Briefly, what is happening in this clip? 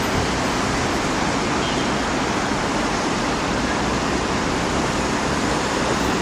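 Steady road traffic on a busy city street, cars and taxis running past.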